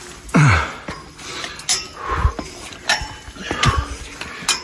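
Boots striking the treads of a steel stair-ladder as a hiker climbs it: five sharp metallic clanks about a second apart. The first, about half a second in, is the loudest and has a low thud.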